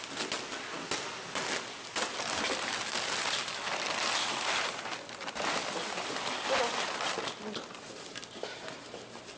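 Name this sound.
crumbs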